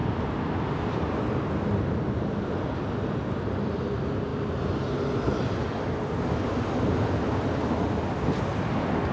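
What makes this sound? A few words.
wind noise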